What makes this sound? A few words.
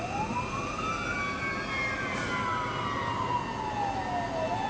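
siren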